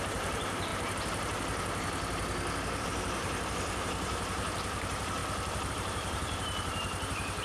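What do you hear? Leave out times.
An engine idling steadily.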